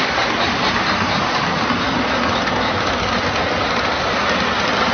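O-scale model freight cars rolling along the track, a steady rumble of metal wheels on the rails.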